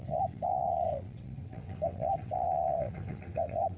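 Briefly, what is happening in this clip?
Spotted dove cooing.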